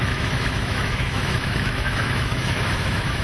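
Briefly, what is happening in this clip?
A motor vehicle's engine running steadily at low speed: a constant low drone with road noise.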